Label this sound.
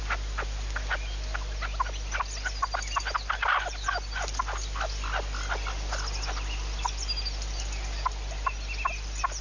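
partridge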